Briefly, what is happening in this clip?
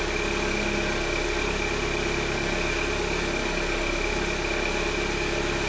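Exhaust of a VW Golf 1.4 TSI (122 HP) turbocharged four-cylinder idling after a cold start, during the catalytic converter heating phase, with a steady high turbo whine over the exhaust note.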